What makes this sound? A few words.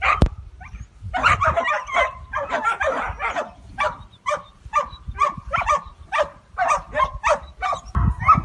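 dog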